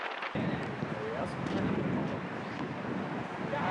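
Wind rumbling on the microphone, starting abruptly about half a second in, with a few players' shouts carrying across the pitch.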